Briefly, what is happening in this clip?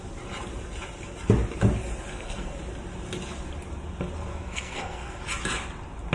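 Milk being poured.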